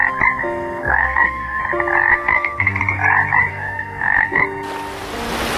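Toads croaking: a run of short, repeated calls, about two a second, that stops a little before the end. A steady hiss comes in near the end.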